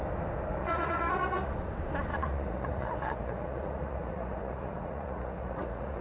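A vehicle horn sounds once for just under a second about half a second in, followed by a couple of fainter short tones. Under it runs the steady drone of the Scania R440 truck's engine and road noise heard from inside the cab.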